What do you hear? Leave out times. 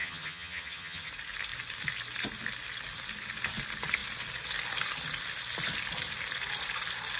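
A glaze of melted butter, honey, soy sauce and lemon juice sizzles and crackles as it simmers in a nonstick frying pan.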